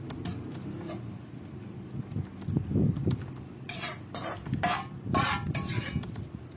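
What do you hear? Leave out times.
A metal ladle clinking and scraping against a pan and a ceramic plate as chicken stewed in thick tomato sauce is dished out.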